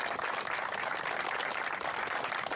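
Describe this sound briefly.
Small crowd applauding.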